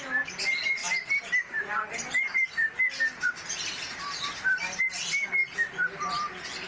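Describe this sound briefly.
Cockatiel singing: a continuous run of short whistled notes rising and falling in pitch, mixed with harsh, scratchy chatter.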